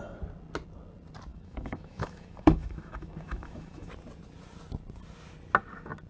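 Cardboard boxes and papers being handled on a tabletop: scattered light taps and rustles, with a sharp knock about two and a half seconds in as a card box is set down and another about five and a half seconds in.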